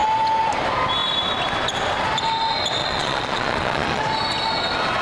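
Basketball sneakers squeaking on a hardwood court during play: several short, high squeals, with scattered light knocks over a steady background of voices and game noise.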